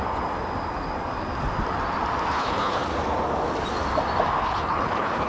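Steady roar of distant military jet aircraft in formation passing by, mixed with wind buffeting the microphone.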